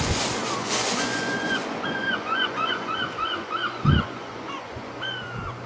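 A large bird calling repeatedly: a drawn-out call, then a quick run of about eight short calls, then another drawn-out call near the end. There is a soft low bump about three and a half seconds in.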